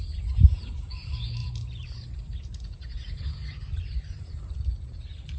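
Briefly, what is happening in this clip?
Rural outdoor ambience: scattered bird chirps over a steady low rumble.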